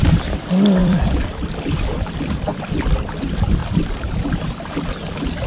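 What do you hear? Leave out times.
Water splashing and lapping against the hull of a moving kayak, with wind buffeting the microphone.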